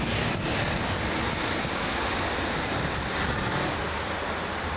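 Steady rushing street-traffic ambience, with a faint knock about half a second in.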